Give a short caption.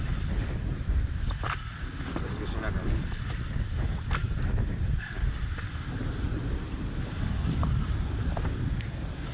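Wind buffeting the microphone in a strong, uneven low rumble, with scattered short sharp clicks and knocks over it.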